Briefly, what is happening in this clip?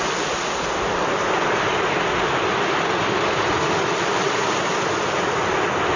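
Small waves breaking and washing up a sandy beach: a steady surf rush that swells slightly now and then.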